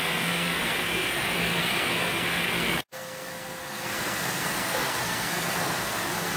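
Toronto subway train running through a station, a loud steady rumble with a motor hum. The sound cuts out for an instant about two and a half seconds in, then another subway train, a Toronto Rocket, is heard coming into the platform, growing louder.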